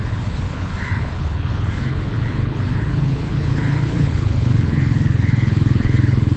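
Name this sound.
crow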